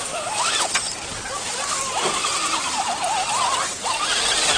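Motor of a 1/10-scale RC rock-crawler truck whining, its pitch wavering up and down as the throttle is worked while it climbs through grass, with a sharp click about a second in.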